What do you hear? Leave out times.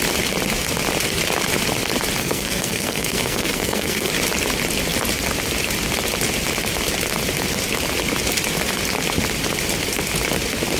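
Steady rain falling: an even hiss dotted with many sharp taps of individual drops.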